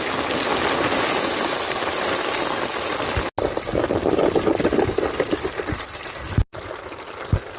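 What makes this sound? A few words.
sizzling food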